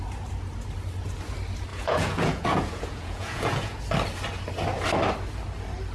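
Short knocks and clatters of a cardboard box and a plastic cup and bottle being handled on a table, several in a row with the loudest about two seconds in and another near five seconds in.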